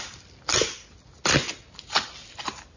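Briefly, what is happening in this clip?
Glossy slime being stretched and squeezed by hand, giving off a run of sharp little clicks and crackles.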